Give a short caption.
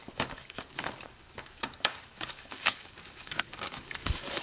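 Irregular rustling, crinkling and sharp plastic clicks from gloved hands working hoses and electrical connectors in a car's engine bay, with many quick knocks scattered throughout.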